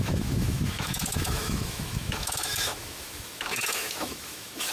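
Half-inch drive ratchet clicking in short bursts, about one burst a second, as it turns the screw of a C-frame ball joint press, pressing a new ball joint into the truck's control arm.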